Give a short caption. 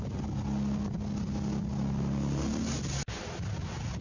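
Wind buffeting the microphone on a moving cruise ship's deck.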